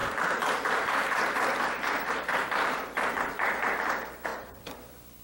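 Audience applauding, many hands clapping at a moderate level, fading out about four and a half seconds in and leaving only a faint steady hum.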